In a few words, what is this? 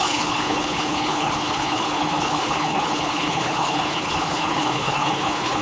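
background hum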